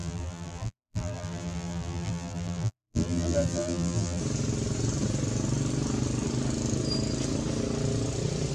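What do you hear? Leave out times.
People talking in the background over a steady low rumble.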